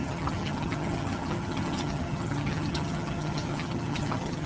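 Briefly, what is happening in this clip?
Steady rain falling through bare trees, with many scattered small drips over a low, steady rumble.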